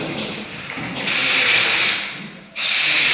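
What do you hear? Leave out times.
Felt blackboard eraser wiped across a chalkboard in two long hissing strokes.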